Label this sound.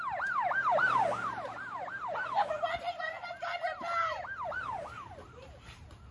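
siren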